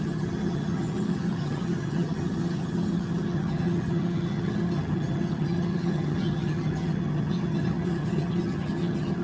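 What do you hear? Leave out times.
Steady mechanical hum of a running motor, even in level throughout, with a few faint soft clicks over it.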